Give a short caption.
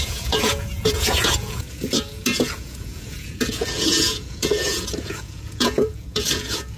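Metal ladle stirring and scraping squid rings through masala frying in ghee in a metal pot.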